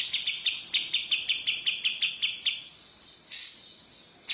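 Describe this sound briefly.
Caged kapas tembak, a bulbul, singing vigorously.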